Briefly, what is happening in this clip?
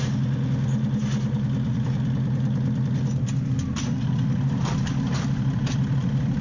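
Underside of a moving diesel railcar: a steady low drone of the running engine and wheels rolling on the rails, with scattered sharp clicks and knocks from the running gear and track.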